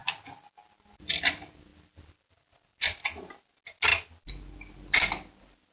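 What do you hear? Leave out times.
Steel pick and screwdriver tip scraping and clicking against the corroded metal recess of an old tire inflator part, digging out crusted deposits: about six short, sharp scrapes with pauses between them.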